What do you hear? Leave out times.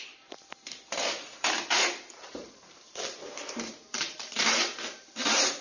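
Clear packing tape being pulled off its roll in about a dozen short, noisy strips and pressed onto a cardboard-and-paper parcel wrapping.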